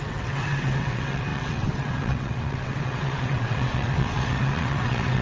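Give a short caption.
Heavy diesel truck engines running steadily with a low hum, the sound of semi and tow trucks at work in snow.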